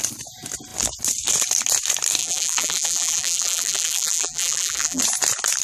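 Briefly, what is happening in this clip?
Teal heart glitter being handled and shaken out of its packet into a bowl of glitter mix: rapid light crinkling and ticking, quieter for a moment.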